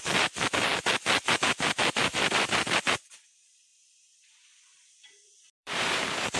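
Aluminium stovetop pressure cooker whistling: steam jets out past the weight valve in rapid pulses, about five or six a second, as the cooker has come up to full pressure. The whistle cuts off suddenly about three seconds in, and a second whistle starts abruptly near the end.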